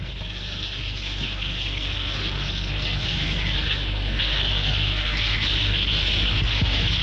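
A dense chorus of crickets chirping, growing gradually louder.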